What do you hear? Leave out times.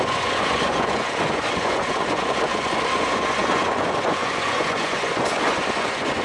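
BMW F800GS motorcycle's parallel-twin engine running steadily as the bike rides through a rough rock-cut tunnel, its pitch wavering slightly with the throttle.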